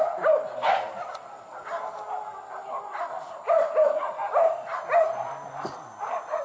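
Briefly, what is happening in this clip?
Hunting dogs barking and yelping in quick runs of short barks, the excited baying of a pack on the chase of a wild boar.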